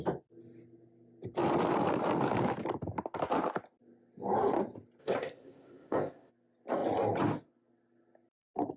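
A Toshiba microwave oven hums steadily while it runs, stopping near the end. Over the hum come several sudden crackling and clattering handling noises of dog food being prepared in a bowl, the loudest and longest about one and a half seconds in.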